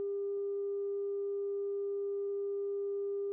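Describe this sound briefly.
Continuous line-up test tone accompanying broadcast colour bars: a single steady pitch with fainter higher tones above it, unchanging in level. It is the reference tone recorded with bars on a videotape for setting audio levels.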